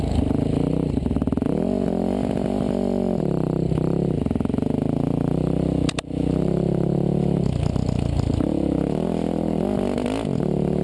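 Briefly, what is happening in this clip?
Yamaha dirt bike engine heard close up as it is ridden, its pitch rising and falling over and over as the throttle opens and closes.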